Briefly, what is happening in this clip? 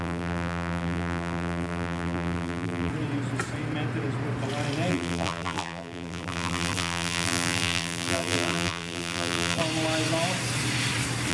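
Steady low hum with a few faint knife taps on a cutting board.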